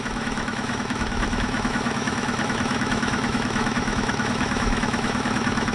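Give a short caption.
Kubota walking tractor's single-cylinder diesel engine running with a fast, even knocking beat.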